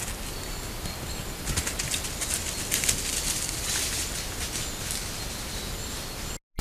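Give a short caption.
Young red foxes scuffling and playing on the forest floor, their feet rustling and crackling in dry leaf litter and twigs in irregular bursts, over the steady hiss of a trail camera's microphone.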